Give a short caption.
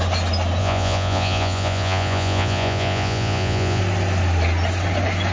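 Shantui bulldozer's diesel engine running steadily under load.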